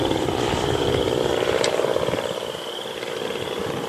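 The 85cc gas engine of a large RC aerobatic plane, a Hangar 9 Sukhoi, running steadily in flight overhead, a little quieter about two-thirds of the way through.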